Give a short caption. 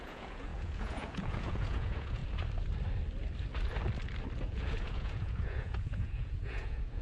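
Mountain bike descending fast over rough ground: heavy wind rumble on the microphone with the bike's chain and frame rattling and clattering continuously over rocks.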